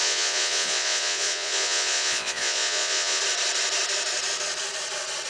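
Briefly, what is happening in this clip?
Spirit box radio scanner sweeping through stations: a steady hiss of static chopped into rapid, even clicks.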